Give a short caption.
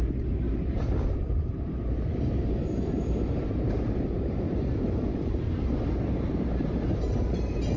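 Sagano Romantic Train trolley car rolling on its rails with a loud steady rumble.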